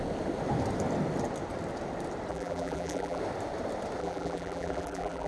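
Steady wash of sea surf against a rocky shore, with a few faint clicks.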